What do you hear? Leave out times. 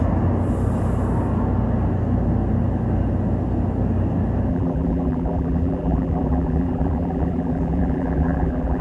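Steady low hum over a bed of even background noise, like a room's fan or air conditioning.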